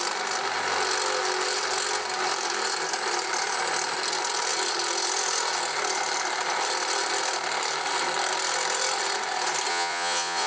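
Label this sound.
drill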